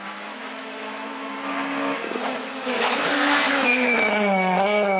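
Rally car engine at high revs, growing louder as the car approaches, then its revs falling over the last second or so as it slows for the corner. A steady high-pitched squeal, likely from the tyres, joins in the second half.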